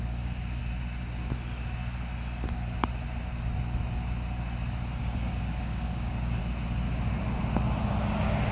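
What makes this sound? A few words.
sprayer engine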